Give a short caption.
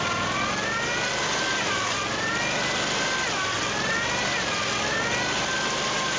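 Tracked Argo amphibious ATV's engine running under load, with a steady whine.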